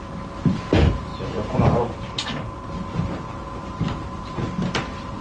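Handling noise as a shirt is picked up and handled for a try-on: a sharp knock about half a second in, the loudest sound, then softer knocks, fabric rustling and scattered light clicks.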